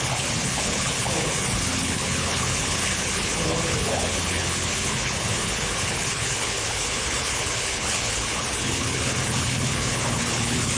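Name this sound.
noise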